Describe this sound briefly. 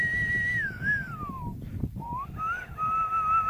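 Whistle-register singing: a very high sung note slides down.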